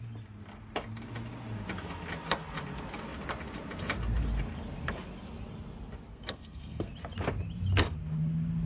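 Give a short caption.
Ratchet on a long extension driving the headlight assembly's mounting screws, with irregular clicks and small metal taps as it is turned and reset.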